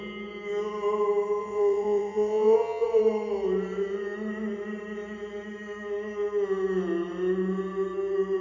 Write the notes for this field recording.
Kaunas botanical garden. Some kind of big round empty sculpture with great echo inside...I tried to sing...